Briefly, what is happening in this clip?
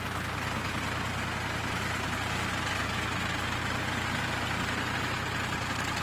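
Blue Ford farm tractor's engine running steadily while mowing hay, growing steadily louder as the tractor approaches.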